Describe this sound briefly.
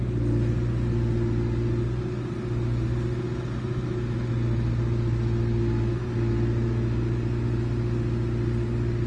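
Diesel engine of a Hitachi Zaxis long-reach excavator on a floating pontoon, running steadily under working load as the boom and bucket dig and lift river mud, with slight shifts in level.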